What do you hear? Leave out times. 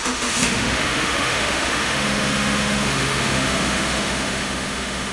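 Subaru XV Crosstrek's flat-four boxer engine being remote-started.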